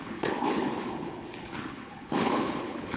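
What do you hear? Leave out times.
Tennis rally: sharp pops of rackets striking the ball.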